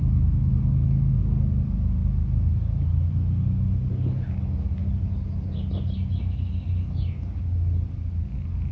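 Steady low rumble, with a quick run of short, high chirping notes from a bird about five seconds in.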